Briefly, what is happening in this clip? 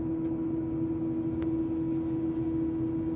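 Airliner cabin noise in flight.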